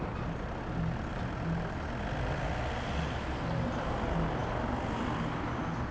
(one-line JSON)
{"title": "Berlin: Vermessungspunkt Maybachufer / Bürknerstraße - Klangvermessung Kreuzkölln ::: 08.10.2010 ::: 10:35", "date": "2010-10-08 10:35:00", "latitude": "52.49", "longitude": "13.43", "altitude": "39", "timezone": "Europe/Berlin"}